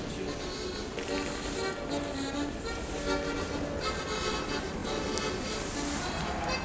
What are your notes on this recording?
sitting outside the entrance to Eurostar / TVG station, Lille. Listening to a busker and peoples luggage.